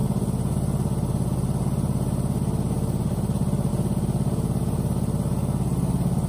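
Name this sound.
pickup truck engine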